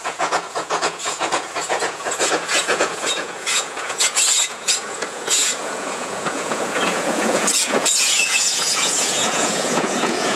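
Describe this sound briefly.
LBSCR E4 0-6-2T steam tank locomotive and its carriages coasting past, the engine working without steam: a hiss of steam and the wheels clicking over rail joints grow louder as it approaches.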